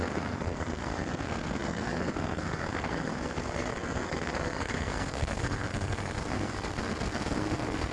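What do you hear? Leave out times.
Electric motor and propeller of a FlyZone Cessna 182 RC model plane in flight, heard from a camera on board, with rushing wind over the microphone.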